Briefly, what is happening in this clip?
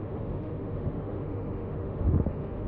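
Steady mechanical hum and noise.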